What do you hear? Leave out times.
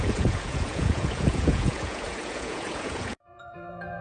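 A small mountain creek running and trickling over rocks, a steady rush of water.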